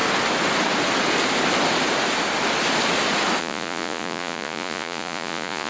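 Steady rush of sea surf and strong gale wind on the microphone, with no distinct events.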